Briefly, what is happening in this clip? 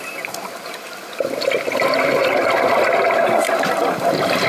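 Scuba diver breathing through a regulator underwater.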